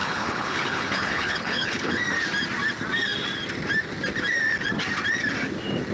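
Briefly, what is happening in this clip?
Busy street traffic rumbling, with a constant flurry of short, high chirps and squeaks over it.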